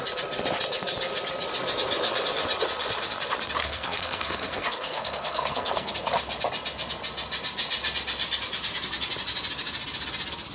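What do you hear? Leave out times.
Small-scale garden railway train running along the track.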